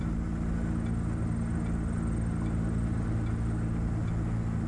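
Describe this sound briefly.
A moving car's engine and road noise: a steady low hum with an even rush over it, unchanging throughout.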